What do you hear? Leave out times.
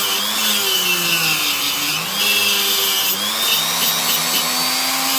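A few light clicks of handling.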